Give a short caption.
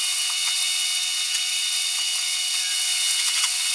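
Paint rollers on extension poles rubbing back and forth over a wooden plank floor, over a steady hiss.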